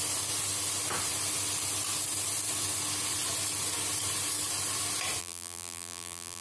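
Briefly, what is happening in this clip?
Basmati rice and peas sizzling in hot oil in an aluminium pressure cooker as a steel spoon stirs them, with a steady hiss and three sharp clinks of the spoon against the pot.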